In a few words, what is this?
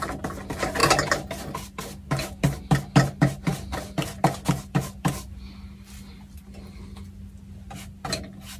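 paintbrush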